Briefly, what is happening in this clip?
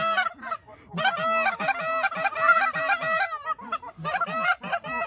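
Canada geese honking and clucking, many short calls overlapping in a dense chorus.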